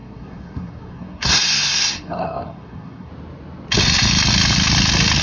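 3D-printed liquid piston rotary engine running on compressed air, a buzzing hiss: a short burst about a second in, then after a pause it starts again about three and a half seconds in and runs steadily.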